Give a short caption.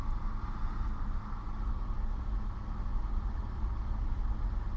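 Steady drone of a light aircraft's piston engine and propeller in level cruise flight, heard from inside the cockpit.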